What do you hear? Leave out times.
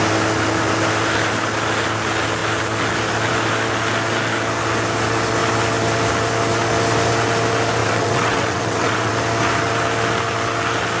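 Vehicle engine running at road speed, heard from on board, with steady tyre and wind noise.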